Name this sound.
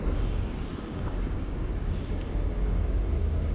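traffic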